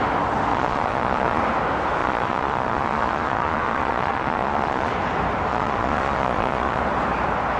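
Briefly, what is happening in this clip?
Freight train of coal hopper cars rolling past: a steady rolling noise of steel wheels on rail, with a few faint low hums coming and going.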